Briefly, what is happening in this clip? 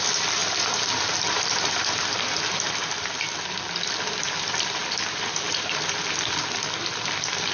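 Battered fish pieces dropped into hot oil and deep-frying.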